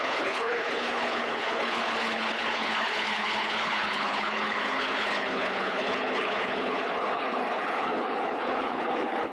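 Avro Lancaster bombers' four-engined Rolls-Royce Merlin V12 drone as they fly past overhead, loud and steady, the engine note sinking slightly in pitch around the middle.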